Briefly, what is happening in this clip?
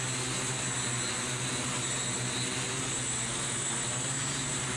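Skywalker X8 quadplane's four electric quad motors with 15-inch props running at hover power after lifting off: a steady, many-toned propeller drone with a high motor whine above it, wavering slightly in pitch.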